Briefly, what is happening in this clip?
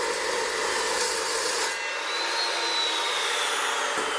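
Evolution S355MCS 14-inch metal-cutting chop saw with a carbide-tipped mild-steel blade cutting through a steel railroad rail.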